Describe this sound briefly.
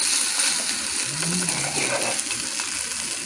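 Steady oil sizzle from egg-and-sausage toast squares frying in a nonstick pan.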